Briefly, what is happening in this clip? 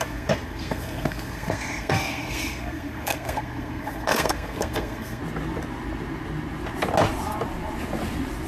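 Hard plastic clicks and knocks from a toy Mack car-hauler truck being handled, about nine short sharp ones spread out.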